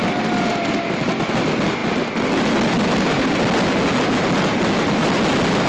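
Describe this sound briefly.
Large fireworks display: dense, continuous crackling and bursts so loud and close that they blur into one steady wall of noise on the phone microphone.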